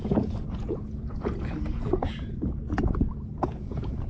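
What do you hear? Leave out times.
Sea water slapping and lapping against the hull of a drifting jet ski.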